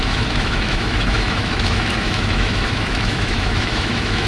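Bopis simmering and sizzling in a wide pan over a stove burner: a steady, even hiss over a low hum, with no stirring strokes.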